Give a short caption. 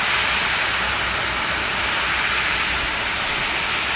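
Boeing 737's jet engines running at idle, a steady high whine over a hiss, as the airliner taxis in and stops at its stand.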